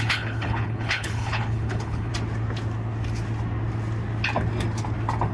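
Scattered light clicks and knocks of metal as a bus transmission is worked loose from the engine, over a steady low hum.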